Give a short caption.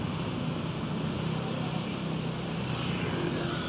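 Road traffic heard from a moving vehicle among motorcycles: steady engine, tyre and wind noise.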